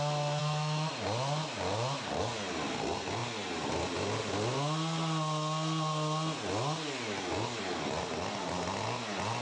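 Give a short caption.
Husqvarna 550 XP Mark II two-stroke chainsaw running.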